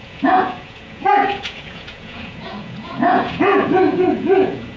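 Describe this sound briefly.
A dog barking off and on.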